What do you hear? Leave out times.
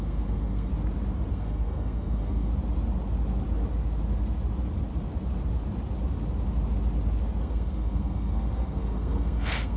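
Scania S500 truck's diesel engine running steadily under way, a low drone.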